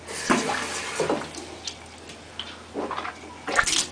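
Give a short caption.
Water at a bathroom sink, splashing and running in about five irregular bursts, over a low steady hum.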